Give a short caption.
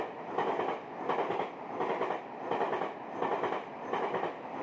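Taiwan Railways Tze-Chiang express running through a station at speed without stopping. A rumble builds as it approaches.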